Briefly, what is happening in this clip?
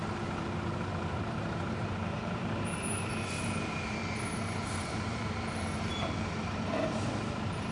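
Heavy forklift's engine running steadily as it lowers a tank container onto a semi-trailer.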